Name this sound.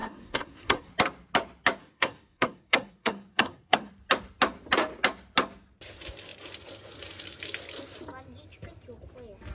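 knocking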